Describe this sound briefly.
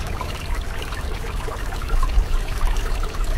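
Babbling brook: stream water trickling steadily.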